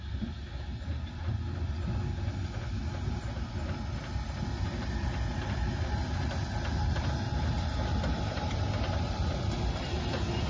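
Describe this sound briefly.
Garratt steam locomotive No. 130 drawing in, growing louder as it nears, with a low rumble of wheels on the rails.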